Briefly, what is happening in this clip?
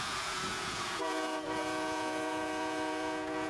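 Shockwave jet truck's three jet engines running with a loud rumble and a high turbine whine.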